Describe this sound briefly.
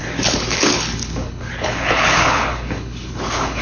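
Cardboard handling noise from a long kit box: scraping and sliding as the inner box is pushed out of its sleeve, with scattered rustles and a few light knocks.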